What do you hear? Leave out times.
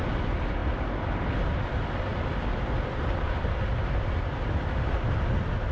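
A 1998 Mercedes-Benz Sprinter motorhome's engine running steadily.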